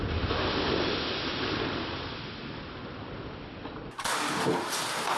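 CO2-powered Umarex Legends Makarov BB pistol firing: two sharp shots about two seconds apart, the first about four seconds in, with a fainter knock between them. Before the shots there is a steady background hiss.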